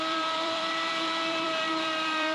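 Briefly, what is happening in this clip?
A few short knocks.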